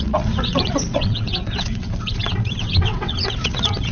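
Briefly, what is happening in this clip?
A brood of baby chicks peeping without pause: many short, high chirps overlapping, with scattered light clicks.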